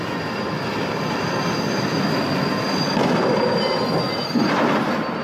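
Czech Railways diesel locomotive approaching on the rails, getting louder, with a high squeal over the rumble. About two and a half seconds in it strikes a coach bus with a loud crash, followed by a second crunch about a second and a half later.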